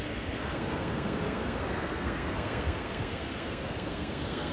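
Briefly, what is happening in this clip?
Ocean surf breaking and washing onto the shore in a steady, continuous rush, with wind buffeting the microphone.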